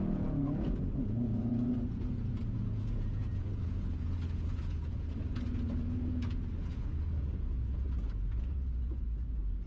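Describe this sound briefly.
2003 Subaru Impreza WRX STI's turbocharged flat-four boxer engine heard from inside the cabin, revving up and down as the car is driven through corners.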